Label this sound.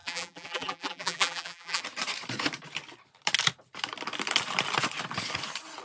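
packaging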